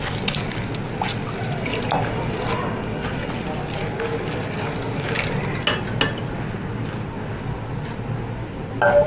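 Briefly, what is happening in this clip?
Silicone spatula stirring a wet milk-powder mixture in a glass bowl, with faint scattered taps and clinks against the glass.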